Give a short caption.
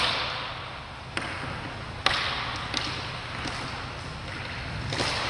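A long thin fitness rope swung like a whip, each stroke ending in a sharp slap or crack, about eight strokes at uneven intervals. Each stroke echoes off the hard walls of an empty court.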